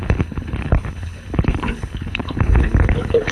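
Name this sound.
water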